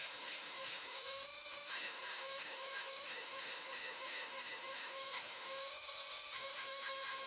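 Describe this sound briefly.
Vacuum-driven air-turbine rotary tool whining at high pitch as its carbide burr grinds a stainless steel bar. The pitch dips again and again as the burr bites under load.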